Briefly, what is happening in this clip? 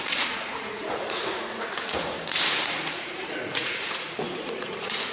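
Sharp slaps of bare forearms and hands meeting as two people strike, block and trap at close range in a Jeet Kune Do drill. About a dozen irregular smacks.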